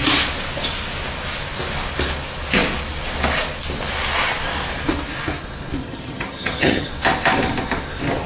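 Drain inspection camera on its push rod being fed into a soil pipe: irregular knocks and clicks as the rod is handled and the camera head bumps along the pipe, over a steady low hum.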